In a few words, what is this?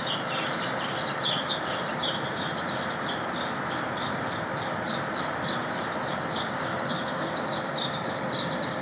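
birds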